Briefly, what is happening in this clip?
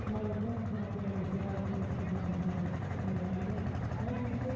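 Lanz Bulldog tractor's single-cylinder hot-bulb two-stroke engine running steadily as it drives slowly past, with voices in the background.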